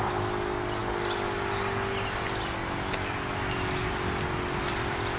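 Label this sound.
siren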